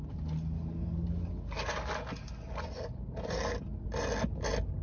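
Water drawn up through a drinking straw from a paper cup: a series of short, raspy slurps about every half second, starting near the second second.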